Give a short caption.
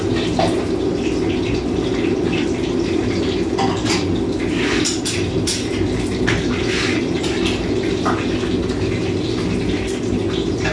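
Cooking on a gas stove: a steady bubbling hiss of a pot of water boiling and food frying, with a metal utensil scraping and clicking against the pan now and then.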